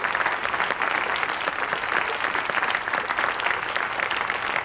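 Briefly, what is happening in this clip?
Concert-hall applause.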